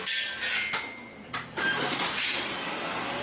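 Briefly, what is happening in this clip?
A few knocks and clanks of metal tooling being handled.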